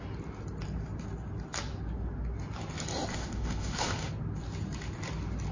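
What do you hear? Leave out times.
Handling noise of a soft protective wrap being peeled off a boxed accessory: light rustling and crinkling.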